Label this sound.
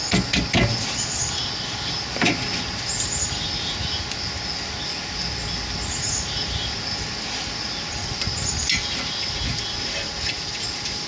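brake caliper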